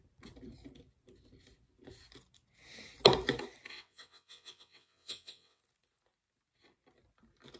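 Light clicks, taps and small metallic rattles of a fingerboard and its trucks being handled and adjusted with a small tool, with a sharper knock about three and a half seconds in.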